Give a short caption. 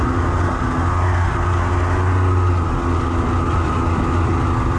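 Honda FL350 Odyssey dune buggy's engine running hard under way, its pitch rising and falling with the throttle.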